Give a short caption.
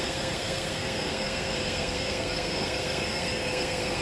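Jet aircraft on the apron idling, a steady rumble under several steady whining tones.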